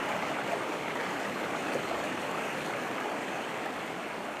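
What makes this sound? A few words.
stream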